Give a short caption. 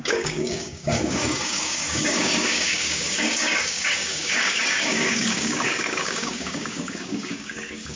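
Water rushing out of a wall-hung toilet cistern down the open outlet as its flush valve is lifted out. It starts after a couple of clicks and fades gradually as the tank empties.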